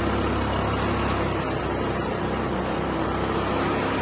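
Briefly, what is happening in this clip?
Quad bike (ATV) engine running while being ridden, its pitch rising and falling slightly with the throttle.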